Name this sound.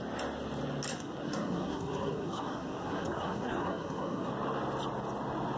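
slime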